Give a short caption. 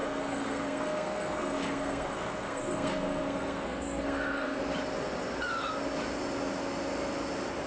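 Citizen A32VII Swiss-type CNC lathe machining a brass part under coolant.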